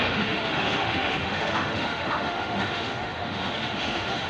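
Pakistan Railways passenger coaches rolling past as the train pulls out, their wheels rumbling and clattering on the rails. The sound eases off slightly as the last coach goes by.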